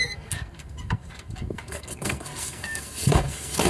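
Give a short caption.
A key turning in the lock of a metal cluster mailbox and its metal compartment door opening.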